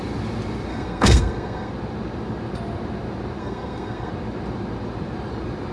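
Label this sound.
car door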